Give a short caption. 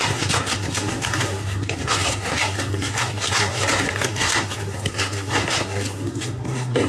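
Coil wire whisk beating a thick yogurt, gram flour and spice paste in a plastic bowl: rapid, irregular clicking and scraping of wire against the bowl.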